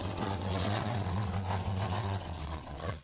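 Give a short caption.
Small alcohol-fuelled pulse jet engine made from aluminium cans, water-cooled, firing.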